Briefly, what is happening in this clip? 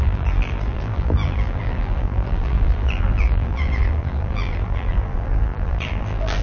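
Birds calling in short, repeated notes over a steady low rumble.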